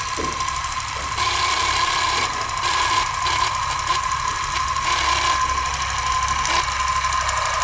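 Film projector running, a steady mechanical whir and clatter with a constant high hum over a low rumble, starting with a sharp click.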